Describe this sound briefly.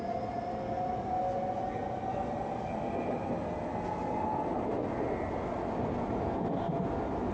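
Running sound of a Tokyu 3000 series electric train heard on board.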